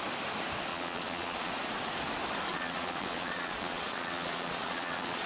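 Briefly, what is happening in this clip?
A quiet stretch with a few faint high chirps.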